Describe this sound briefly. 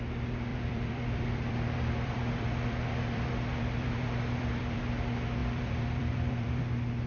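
Electric floor fans running.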